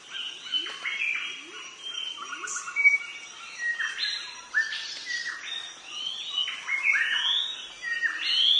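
Many birds chirping and twittering over one another in a busy chorus of short notes, many of them quick rising whistles.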